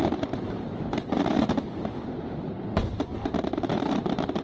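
Aerial firework shells bursting in quick succession, a dense crackle of many small reports with heavier swells, and one sharp bang a little over two and a half seconds in.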